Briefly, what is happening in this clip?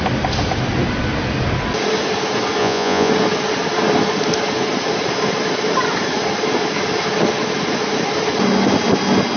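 Workshop power-tool noise: a motor-driven tool running steadily, with sharp metal clicks and taps.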